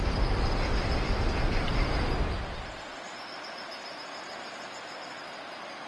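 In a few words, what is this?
waterfall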